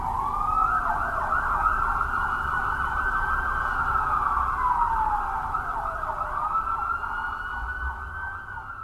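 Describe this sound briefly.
Emergency vehicle sirens wailing, at least two overlapping, each slowly falling in pitch and sweeping back up, over a low rumble.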